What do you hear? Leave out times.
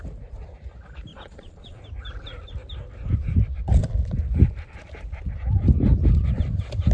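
Muscovy ducklings peeping in runs of short, high, falling chirps.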